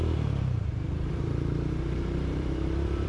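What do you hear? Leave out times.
Motorcycle engine running while riding, its pitch rising and falling with the throttle over a strong low rumble.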